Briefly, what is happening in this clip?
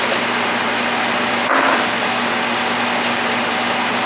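Drill press running with a steady hum.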